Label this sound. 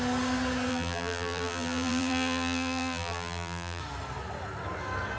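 motor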